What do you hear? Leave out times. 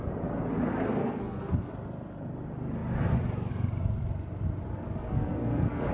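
Wind buffeting the microphone with a low rumble, while about four vehicles pass by on a nearby road, each a rising and falling whoosh of tyre and engine noise.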